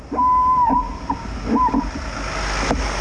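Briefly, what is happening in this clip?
A heavy truck drawing up and passing close alongside.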